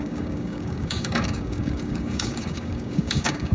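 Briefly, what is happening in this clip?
Bicycle drivetrain turned by hand: the chain running over the rear cogs with a steady whir and scattered sharp clicks from the shifter and rear derailleur as a gear change is tested. The rear derailleur's cable tension is being adjusted with the barrel adjuster because the shift does not yet come up cleanly.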